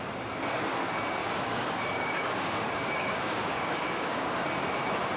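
Steady rushing outdoor noise, growing louder about half a second in.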